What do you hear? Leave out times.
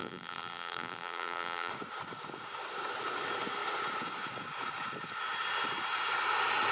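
Boeing 767-300ER's twin turbofan engines running at low power as the jet rolls past close by.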